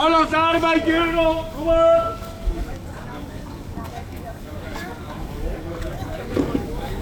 The ambience from the Dappermarkt - supposedly one of the most intercultural markets of Amsterdam. City's residents of Surinamese, Antillian, Turkish, and Moroccan origin learned how to mimick the real Dutch business calls of the fruit and fish sellers: Ja, ja, kom op, echte holandse ardbeien.. lekker hoor..